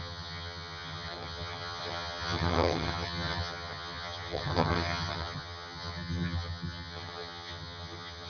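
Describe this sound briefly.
Kayak paddle strokes dipping and splashing over the steady rush of a shallow, rippling river.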